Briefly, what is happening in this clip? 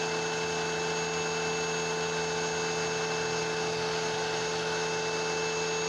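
Small wet tile saw's motor and blade running steadily, with a constant hum and whine.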